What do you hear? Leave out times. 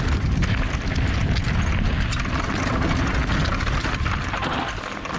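Mountain bike descending a rocky dirt trail: tyres crunching over loose stones and the bike rattling in a dense, continuous run of knocks, over a steady low rush of noise.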